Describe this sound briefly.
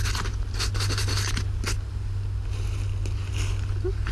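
Gloved fingers scraping and rubbing soil off a small dug-up object, a run of short scratches and clicks, over a steady low hum.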